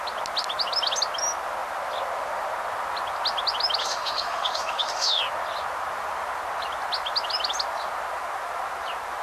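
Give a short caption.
European goldfinch twittering.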